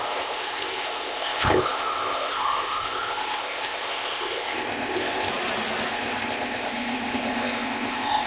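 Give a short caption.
Small metal chainmail rings clinking and jingling against each other as they are handled and closed with needle-nose pliers, with a few sharp metallic clicks.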